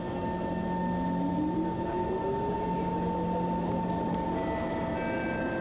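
MRT train heard from inside the car: a steady rumble of running noise with a constant hum. An electric-motor whine rises in pitch over about three seconds as the train picks up speed.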